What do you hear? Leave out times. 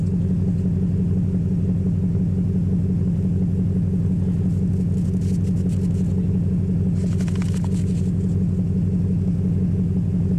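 Vehicle engine idling steadily at close range.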